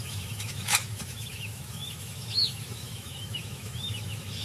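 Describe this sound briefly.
Small birds chirping in short, scattered calls over a low steady rumble.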